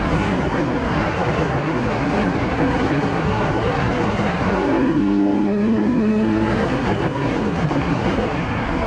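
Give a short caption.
Kawasaki Z900RS's inline-four engine pulling in gear at highway speed, with heavy wind noise over the helmet microphone.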